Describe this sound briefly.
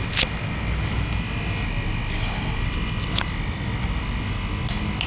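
A clamp meter's rotary range dial clicking as it is turned by hand.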